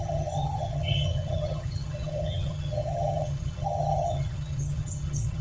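A bird cooing: a run of about five low, hooting notes that stops about four seconds in, with faint high chirps of small birds over a steady low rumble.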